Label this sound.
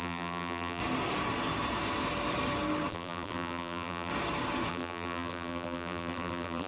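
packing machine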